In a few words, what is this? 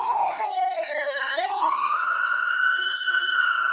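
siren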